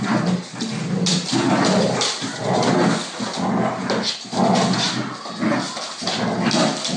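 Golden retriever puppy and black Labrador retriever playing tug-of-war over a cloth toy, with dog vocalising that keeps going and a few sharp clicks or yips.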